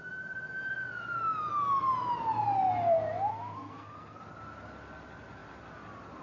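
An emergency vehicle siren wailing, its pitch rising and falling slowly about twice, loudest near the middle and fading toward the end.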